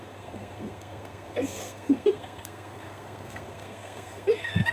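Soft, stifled vocal sounds: a few brief giggles and whimper-like squeaks, the loudest about two seconds in and again near the end, over a faint steady hum.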